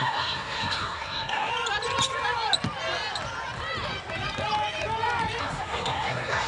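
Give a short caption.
On-court sounds of a basketball game: sneakers squeaking on the hardwood floor in many short chirps, the ball bouncing on the court, and players calling out.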